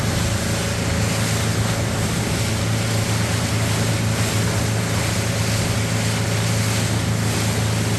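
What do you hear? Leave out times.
Motorboat engine running steadily with a low, even drone while the boat is under way, with water rushing and splashing along the hull.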